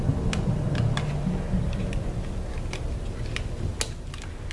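Light clicks and taps of hands handling cardstock: fingers pressing a small paper holly leaf onto a glued label on a paper pouch, with one sharper tap about four seconds in.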